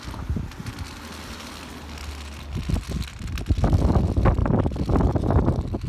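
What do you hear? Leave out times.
Recycling truck on a cardboard collection route, running.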